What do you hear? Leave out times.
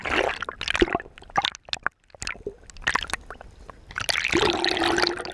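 Water gurgling and sloshing in uneven surges, heard from underwater, with bubbles rushing past as a spearfisher swims with a speargun.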